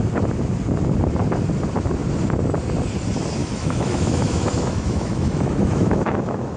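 Wind buffeting the microphone: a steady low rumble with frequent crackles. Traffic noise from the highway runs underneath it.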